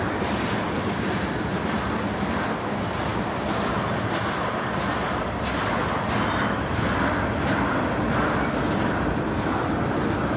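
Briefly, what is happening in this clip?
Freight train cars of a CN manifest rolling past, a steady loud run of wheels on rail with a quick clickety-clack of wheels over rail joints.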